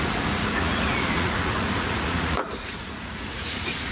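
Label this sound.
knife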